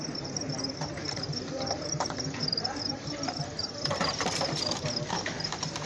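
Crickets chirping in a continuous high-pitched trill, over shop background noise with faint voices. A handful of sharp clicks or knocks come about two-thirds of the way in.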